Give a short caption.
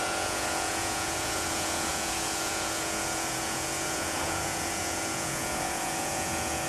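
Electric pressure washer running steadily: an even motor-and-pump whine over the hiss of its water jet spraying the concrete.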